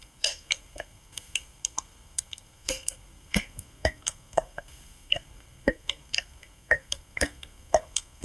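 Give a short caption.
Liquid sloshing and glugging inside a clear plastic bottle as it is tilted back and forth close to the microphone.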